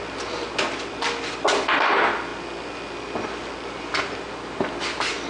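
Steel fuel-injector parts being handled and set down on a wooden workbench: a scatter of light knocks and clinks, the loudest about one and a half seconds in.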